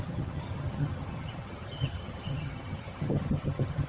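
Wind buffeting the microphone in uneven gusts, with a couple of short high chirps about two seconds in.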